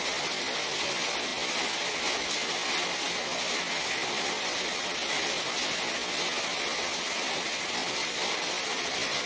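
Steady rain falling on a small garden, an even hiss that neither swells nor breaks.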